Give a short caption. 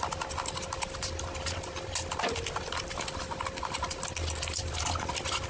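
Close-miked eating sounds: wet chewing and mouth smacking of chicken curry and fried rice, with the squelch of fingers mixing curry-soaked rice. Many short clicks and smacks come over a faint steady hum.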